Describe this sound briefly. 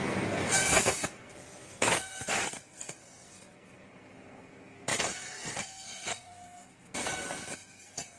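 Bamboo satay-skewer slicer-planer machine running as bamboo strips are fed through its rollers and planer blades.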